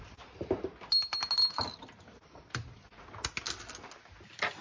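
Light metallic clinks and clatter of parts and tools as the electric motor is taken off a Porsche 968 window regulator, in two bunches, about a second in and about three and a half seconds in, each with a short ring.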